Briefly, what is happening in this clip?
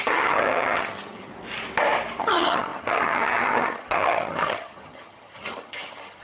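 Skateboard on concrete during kickflip attempts: the wheels rolling, with repeated sharp clacks as the board is popped, flips and lands.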